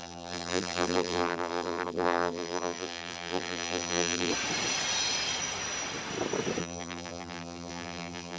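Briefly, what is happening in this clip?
Norfolk Southern diesel locomotives running past.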